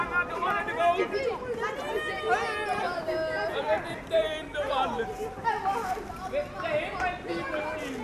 Children talking loudly into one of the main touristic avenue of Amsterdam. I follow them walking quickly.